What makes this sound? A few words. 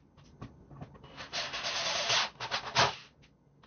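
electric drill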